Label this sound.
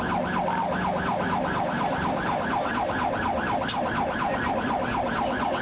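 police siren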